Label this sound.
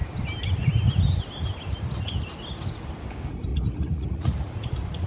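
bird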